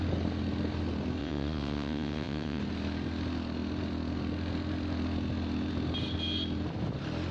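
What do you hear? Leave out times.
Bajaj Pulsar motorcycle's single-cylinder four-stroke engine running steadily while riding, heard from the seat.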